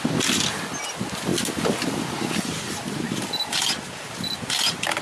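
A handful of camera shutter clicks, some in quick pairs, spread over several seconds, with low murmuring voices underneath.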